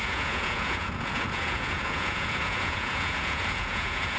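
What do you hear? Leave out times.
Freefall wind rushing over a skydiver's camera microphone: a loud, steady rush of air with no let-up.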